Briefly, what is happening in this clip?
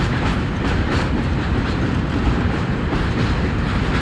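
Long train of empty coal hopper wagons rolling past on an elevated concrete viaduct: a steady rumble with a continual clatter of wheels over the rail joints.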